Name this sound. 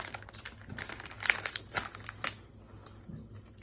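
chip bag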